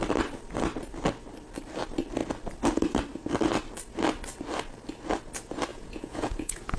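Close-miked bites and chewing of squeaky freezer frost: an irregular run of sharp, crisp crunches, two or three a second.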